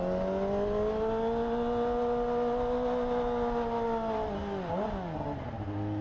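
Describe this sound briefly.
Kawasaki ZX-25R's 250 cc inline-four running through an aftermarket Yakuza R7 exhaust at low road speed, its pitch following the throttle.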